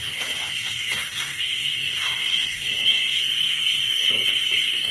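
Steady, high-pitched night chorus of calling frogs and insects, getting louder about three seconds in, with a few soft knocks in the first two seconds.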